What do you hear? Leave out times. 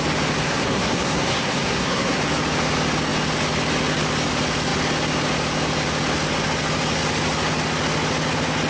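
A bandsaw sawmill running steadily as its band blade cuts lengthwise through a large log: a constant machine drone with a steady hum under the hiss of the blade in the wood.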